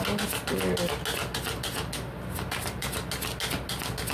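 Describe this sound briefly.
A deck of cards being shuffled by hand: rapid dry clicks of cards snapping against one another, in quick runs broken by short pauses.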